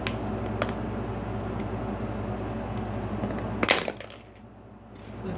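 Thin plastic water bottle crackling loudly for a moment about three and a half seconds in as it is gripped and squeezed, raised to drink; two faint clicks come earlier, over a steady low hum.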